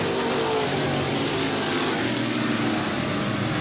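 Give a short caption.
Street stock race cars racing together around a dirt oval, a steady loud engine noise whose pitch rises and falls as the cars pass and go through the turns.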